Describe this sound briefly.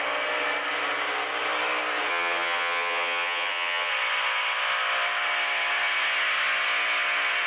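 Mini unlimited class pulling tractor of about 2,500 hp at full throttle through a pull against the brake sled.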